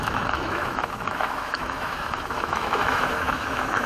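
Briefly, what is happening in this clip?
Mountain bike rolling fast down a dry dirt single-track trail: steady tyre noise on dirt and gravel, with scattered clicks and rattles from the bike over bumps.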